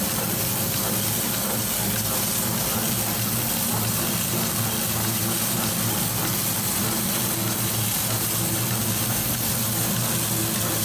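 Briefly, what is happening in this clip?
Ellickson Earflaps prestretch turntable pallet wrapper running: a steady hum from its drive motors with a continuous hiss of stretch film being pulled off the prestretch roll as the pallet turns.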